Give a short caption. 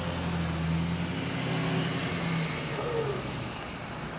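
City street traffic: cars passing steadily.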